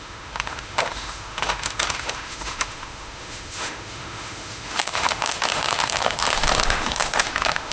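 Plastic snack bags crinkling as they are handled. At first there are only a few scattered crinkles, then from about five seconds in a bag is gripped and pulled from the shelf, giving a dense run of crinkling.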